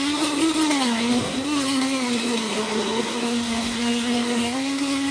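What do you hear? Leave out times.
Vitamix high-speed blender blending bananas and dates, with the tamper pushing the fruit down onto the blades. The motor's pitch dips and recovers repeatedly while chunks rattle in the jar.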